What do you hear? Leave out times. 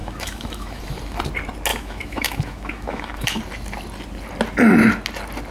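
Chewing and mouth sounds of people eating chicken biryani by hand, with many small clicks and scrapes from fingers working rice on steel plates.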